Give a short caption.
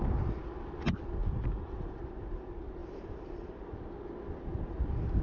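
Wind buffeting the microphone of a handlebar-mounted camera while riding a bicycle along a road, with rumble from the ride and a faint steady hum underneath.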